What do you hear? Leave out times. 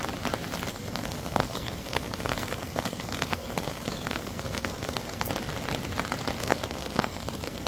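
Steady rain falling and dripping onto surfaces: an even hiss with many small sharp ticks.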